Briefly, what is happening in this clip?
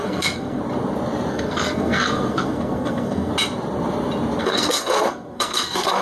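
Metal dumbbells clinking and knocking a few times.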